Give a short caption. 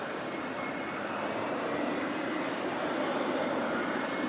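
Four-engine Airbus A340 jetliner passing overhead.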